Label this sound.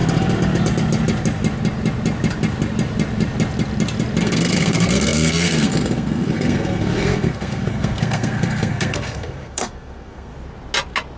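motorbike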